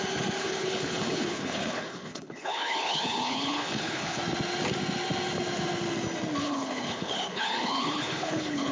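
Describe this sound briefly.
Traxxas radio-controlled truck's motor and drivetrain whining.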